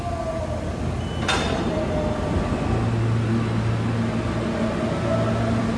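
An automatic subway fare gate gives a single sharp clunk about one and a half seconds in as it unlatches and swings open. Under it is steady station rumble with faint whining tones, and a steady low hum sets in shortly after.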